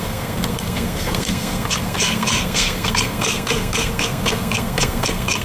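A rapid series of light clicks and taps, several a second, from working a computer's mouse or stylus while switching documents and scrolling. Underneath is a steady low hum.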